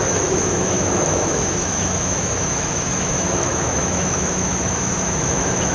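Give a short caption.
Steady, high-pitched insect chorus, typical of crickets singing, over a low steady hum.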